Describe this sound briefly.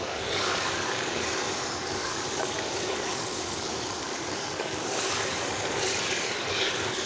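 Marinated mutton and sliced onions sizzling as they are put by hand into hot mustard oil and fried whole spices in a clay handi.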